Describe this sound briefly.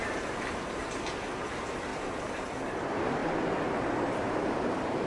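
Steady outdoor ambient noise, an even rushing hiss.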